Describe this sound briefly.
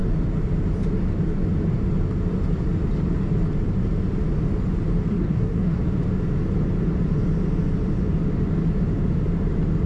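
Steady, even cabin rumble of a Boeing 787-9 heard from a window seat: engine noise, deep and unchanging, with no rise or fall.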